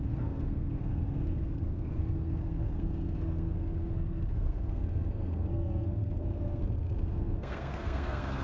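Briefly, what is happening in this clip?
Minibus engine and road noise heard from inside the cabin while driving: a steady, muffled low drone with a humming tone.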